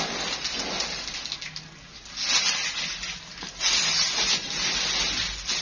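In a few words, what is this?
fabric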